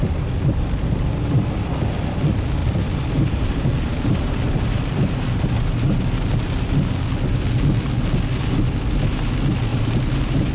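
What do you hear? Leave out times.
Heavy rain falling on a car's roof and windshield, heard from inside the moving car, with a steady low engine and road hum underneath.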